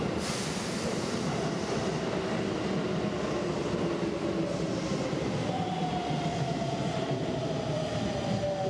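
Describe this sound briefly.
An electric commuter train pulling in on the next track.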